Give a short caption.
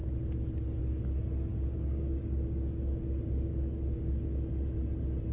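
Six-cylinder diesel engine of a Kenworth T660 truck running steadily at raised revs, a constant low rumble with a steady hum, heard from inside the cab. The engine is held high for a parked DPF regeneration, which heats the exhaust to burn soot out of the diesel particulate filter.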